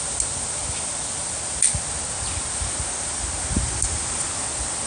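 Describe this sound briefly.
Tobacco pipe being lit and puffed: scattered faint sharp clicks and a few soft low puffs, over a steady faint high whine in the background.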